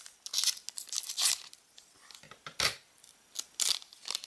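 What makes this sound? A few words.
card pack wrapper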